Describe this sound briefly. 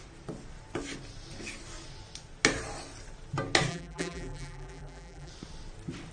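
A spatula stirring and scraping a thick masala paste around a wok in irregular strokes. Under it runs a faint sizzle of the paste frying in oil as it is cooked down until the oil separates.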